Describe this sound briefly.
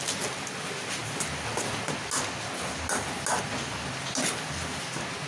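A metal utensil clinking against a stainless-steel saucepan while stirring instant noodles: several sharp, short taps at irregular intervals.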